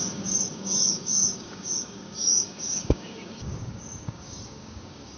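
A cricket chirping, short high chirps about two a second, growing fainter after about three seconds. A single soft thump sounds a little after three seconds in.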